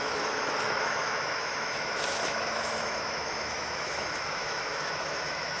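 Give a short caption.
Steady outdoor insect chirring, like crickets in grass, over an even hiss, with no change or sudden events.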